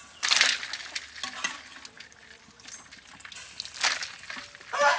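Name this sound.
rooster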